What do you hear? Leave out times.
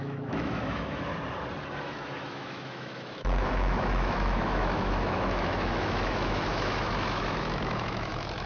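Propeller aircraft piston engines flying past, the engine note bending in pitch as each plane goes by.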